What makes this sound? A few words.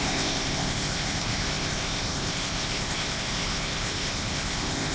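quilting machine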